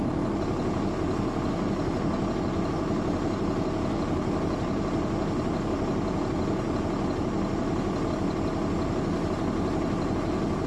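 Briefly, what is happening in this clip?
Caterpillar C13 ACERT diesel engine of a 2009 NABI 416.15 transit bus running steadily at an even pitch, with no revving.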